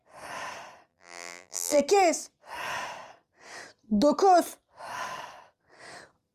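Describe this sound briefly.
A woman breathing hard through exercise repetitions.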